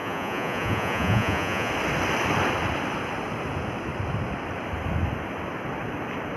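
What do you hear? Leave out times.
Sea surf washing and breaking in the shallows, a steady rush.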